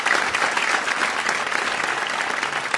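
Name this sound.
applause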